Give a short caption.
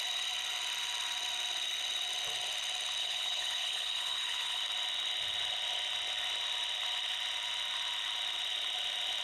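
ELMO 8-V spring-wound 8 mm cine camera running.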